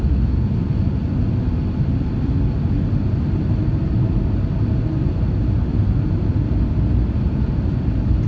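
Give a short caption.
Inside the cabin of an Airbus A350-900 taxiing onto a wet runway: a steady low rumble of the Rolls-Royce Trent XWB engines at taxi power.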